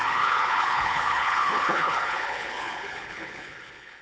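Audience applauding and cheering, with high-pitched shrieks and whoops over the clapping, fading away over the last second or so.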